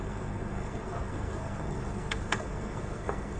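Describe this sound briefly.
Blended chili paste frying in oil in a wok, a steady gentle sizzle while it is stirred with a spatula, with a few scattered sharp clicks.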